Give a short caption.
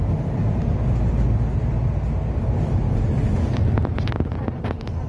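Bus driving along a city road: a steady low engine and road rumble.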